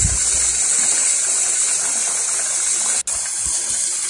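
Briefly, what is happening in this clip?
Chicken and masala sizzling steadily in a clay pot in the chicken's own released juices.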